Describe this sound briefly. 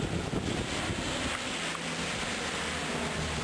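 Lockheed P-3 Orion's four Allison T56 turboprop engines droning as the aircraft flies low overhead with its gear down.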